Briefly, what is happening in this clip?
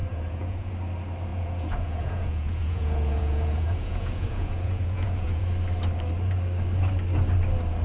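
Excavator's diesel engine running steadily with a low drone, heard from inside the cab, with a faint wavering hydraulic whine.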